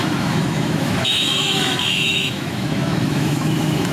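Busy street traffic running steadily, with the low rumble of engines. About a second in, a high-pitched horn sounds for just over a second.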